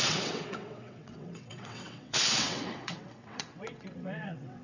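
Shotgun fired twice at thrown clay targets, the shots about two and a half seconds apart, each with a long echoing decay, followed by a couple of light clicks.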